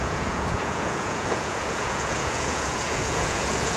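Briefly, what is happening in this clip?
Small diesel shunting locomotive hauling loaded flat wagons, its rumble growing gradually louder as the train approaches.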